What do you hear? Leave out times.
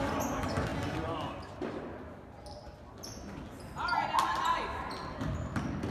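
Basketballs bouncing on a hardwood gym floor amid indistinct chatter of many voices, echoing in a large gymnasium.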